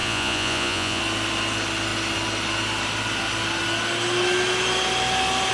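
Water tanker truck's pump and roof-mounted water cannon running, sending out a jet of water as a steady rushing, whirring noise. A faint tone in it rises slightly about four seconds in.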